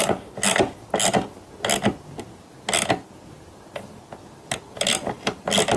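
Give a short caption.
Thread-cutting tap being turned slowly by hand into a seized, drilled-out steel tailgate hinge pin.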